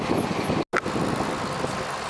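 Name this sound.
road traffic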